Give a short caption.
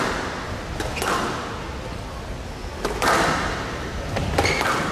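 Squash rally.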